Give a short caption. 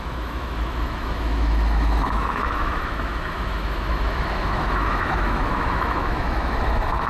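City street traffic on wet asphalt: cars passing with tyre hiss that swells and fades several times, over a steady low rumble.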